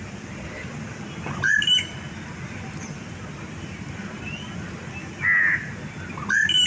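A bird calling three times over a faint steady background: one short, sharp call about one and a half seconds in, then two more near the end.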